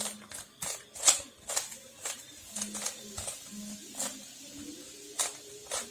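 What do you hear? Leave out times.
Plastic Rubik's cube being twisted by hand.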